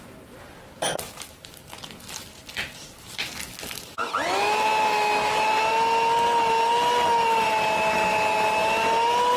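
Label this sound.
hand mixer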